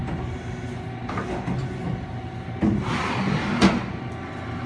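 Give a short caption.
Femco FV-40 CNC vertical machining center running.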